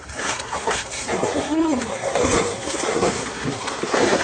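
Water splashing and sloshing as a hand net is dragged and scooped through a shallow stream, over running water.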